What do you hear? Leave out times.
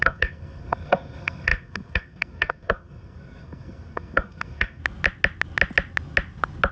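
Typing on an iPad's on-screen keyboard: irregular runs of quick taps and key clicks.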